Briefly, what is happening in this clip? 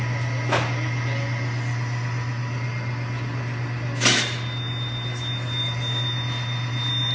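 Steady machine hum with a few short knocks.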